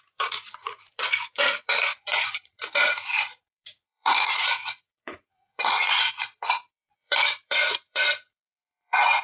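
Stainless steel mixer-grinder jar being scraped and knocked while thick raw-mango paste is emptied out of it: an irregular string of short metallic scrapes and clinks.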